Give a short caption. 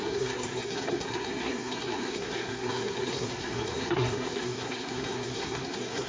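Tofu frying in hot oil in a small iron wok, a steady sizzle with a steady low hum underneath.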